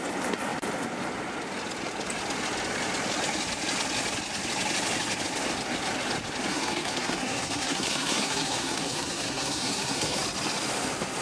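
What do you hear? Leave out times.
A preserved British Rail diesel locomotive working hard at the head of a moving passenger train, heard from an open coach window, with a loud steady mix of engine, wheel and rail noise.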